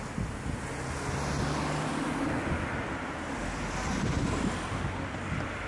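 Car traffic on a city street: engine and tyre noise of cars passing, with one car going by close about four seconds in, over a low wind rumble on the microphone.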